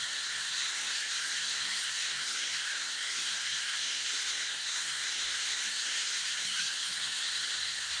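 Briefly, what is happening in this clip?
Thread winding machines running together, a steady high whirring hiss of spinning spindles and yarn.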